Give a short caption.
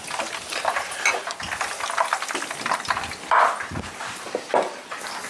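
Battered pollock frying in hot fat, a steady sizzle throughout, under several sharp knocks and clatters of glass jars and kitchen things being handled and set down on a wooden board.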